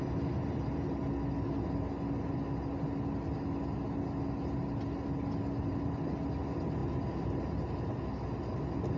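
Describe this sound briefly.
Steady road noise of a car cruising on a highway, heard from inside: tyres running on asphalt and the engine under way, with a steady low hum.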